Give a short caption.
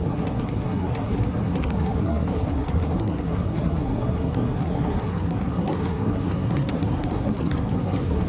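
Steady road and engine rumble of a car driving at speed, heard from inside the cabin, with faint scattered ticks over it.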